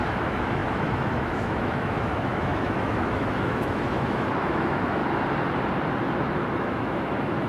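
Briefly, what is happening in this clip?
Airport noise from jet airliner engines as planes taxi and use the runway, a steady rushing sound.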